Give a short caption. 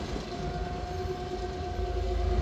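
EMD GR12W diesel-electric locomotive hauling a grain train at walking pace over rusty, little-used track: steady engine rumble with the wheels clicking over the rail joints.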